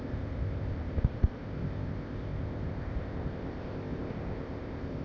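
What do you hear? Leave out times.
Indoor pool ambience: a steady low hum and rumble with a hiss over it, as the water is stirred by a floating body being moved.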